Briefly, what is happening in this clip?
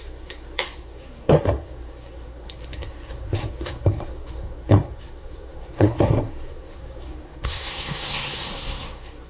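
Kitchen handling sounds: a bottle and cups knock and clatter on the counter several times.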